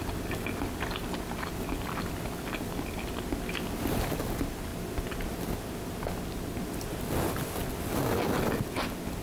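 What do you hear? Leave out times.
Close eating sounds.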